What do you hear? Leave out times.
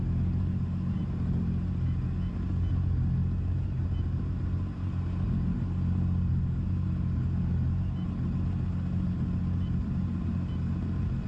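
Jet boat's outboard motor running steadily under way, a constant low drone with an even stack of engine tones.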